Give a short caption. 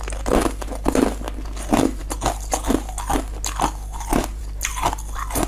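Close-up crunching of frozen ice being bitten and chewed: rapid sharp cracks and crunches, from coloured ice blocks and ice balls frozen with basil seeds.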